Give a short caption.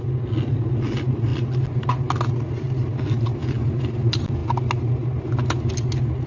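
Freezer frost crunching and crackling as a hand digs into it and breaks off lumps: scattered crisp crunches and scrapes. Under them runs a loud, steady low hum.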